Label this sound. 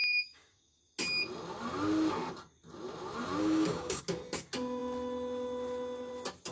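embroidery machine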